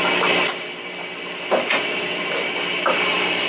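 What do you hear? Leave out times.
Steady hum of the yacht's running generator and watermaker, with a few sharp plastic clicks and knocks as detergent bottles are opened and set down on the washing machine's top.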